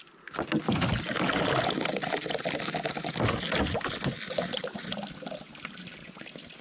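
Water gushing out of a cut-open one-gallon plastic water jug and splashing onto wet ground, with several sharp crackles from the thin plastic as the jug is gripped and tipped. The flow tapers off in the last couple of seconds.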